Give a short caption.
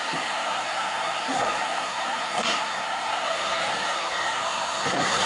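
Hot air rework station blowing a steady hiss of air over a graphics card's GDDR5 memory chip.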